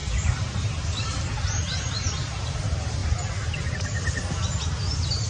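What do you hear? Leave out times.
Outdoor ambience.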